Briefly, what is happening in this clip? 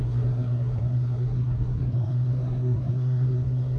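Audi SQ8 TDI's 4.0-litre V8 turbo-diesel under full-throttle launch-control acceleration from a standstill. The engine note climbs and falls back at each upshift of the automatic gearbox.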